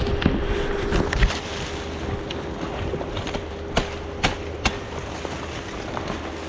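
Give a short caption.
Wind noise and rustling on the microphone under a steady low hum.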